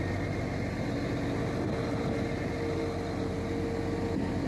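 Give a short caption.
Truck-mounted concrete pump running with a steady engine drone while pushing concrete through its boom hose.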